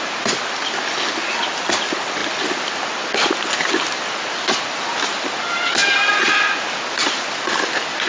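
Sharp single knocks, one about every one and a half seconds, over quiet outdoor background. Faint whistling tones join in about six seconds in.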